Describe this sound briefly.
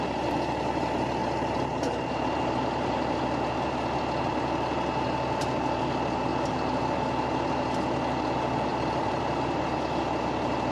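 Fire engine's motor running steadily, with a steady whine on top.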